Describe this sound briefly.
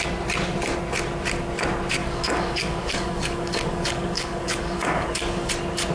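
Knife julienning red bell pepper on a cutting board.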